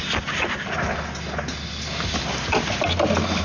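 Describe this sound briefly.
Scattered small clicks and knocks with rustling as hands work the plastic fuel-line and wiring connectors at a VW Golf 5's fuel pump.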